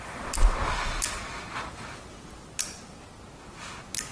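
An opened automotive relay clicking as it is switched on and off, its armature and contacts snapping closed and open: four sharp clicks, the first and last doubled. Clicking like this shows the relay is working.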